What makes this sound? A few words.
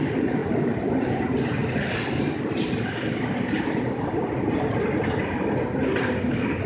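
rumble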